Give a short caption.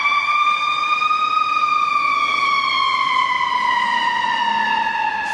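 Fire engine siren: a quick upward sweep that slowly falls away.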